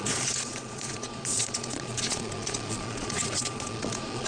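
Trading cards being handled on a table: light rustling with many small clicks and taps scattered throughout, over a faint steady hum.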